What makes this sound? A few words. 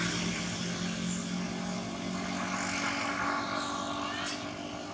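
engine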